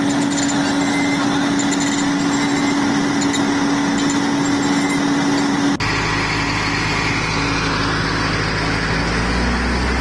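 Heavy diesel truck engines running under load. A steady engine drone while a cattle-truck road train pulls through water changes abruptly about five and a half seconds in to a deeper, lower rumble as a stuck truck is towed out of mud.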